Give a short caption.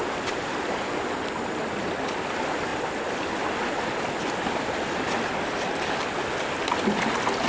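Steady rushing of a fast-flowing river.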